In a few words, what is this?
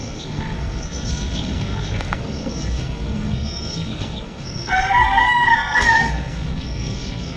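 rooster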